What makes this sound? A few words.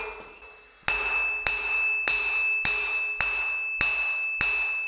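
hammer and anvil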